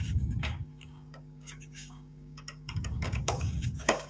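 Gloved hands handling ballast wires and connectors in a metal lamp housing: scattered light clicks and taps, with low rubbing handling noise near the start and again near the end, over a faint steady hum.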